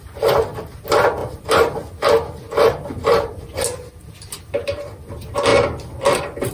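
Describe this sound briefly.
Brass fittings of a steam boiler's sight-glass water gauge being worked loose by hand to take out a cracked gauge glass.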